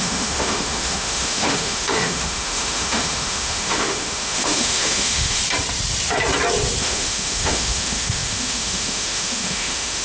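Maple-glazed back bacon sizzling on a barbecue grill, with several sharp clicks and scrapes of metal tongs against the grate as the pieces are turned, mostly in the first two-thirds.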